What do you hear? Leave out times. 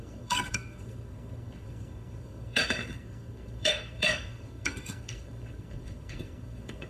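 Metal utensil clinking against a glass baking dish and a plate in scattered sharp knocks, some with a brief glassy ring, as set nougat bars are cut and lifted out.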